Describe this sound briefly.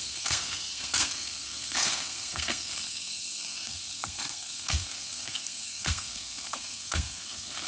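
Sharp cracks of plant stems being cut or snapped during harvesting, about nine at uneven intervals, over a faint steady hiss.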